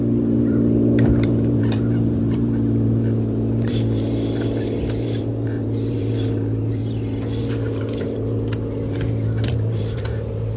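A steady low hum with several even overtones, under scattered light clicks and a few short hissing bursts, the longest about four seconds in.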